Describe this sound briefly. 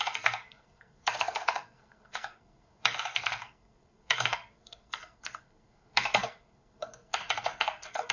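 Fast typing on a computer keyboard.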